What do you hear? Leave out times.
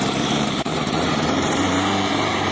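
Racing car engines at a hillclimb, loud and revving hard.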